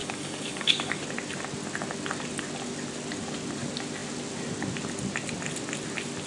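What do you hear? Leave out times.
British Shorthair kitten lapping milk from a stainless steel bowl: faint, irregular wet clicks in short runs over a low steady hum.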